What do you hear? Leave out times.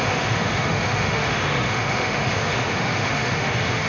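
Steady drone of a wooden passenger launch's engine running under way, mixed with an even hiss of water and wind.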